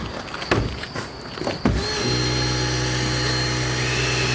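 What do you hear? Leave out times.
Battery-powered hydraulic rescue cutters cutting through a car's roof pillars and roof.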